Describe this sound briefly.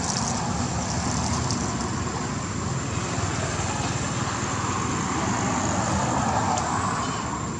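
Road traffic going by.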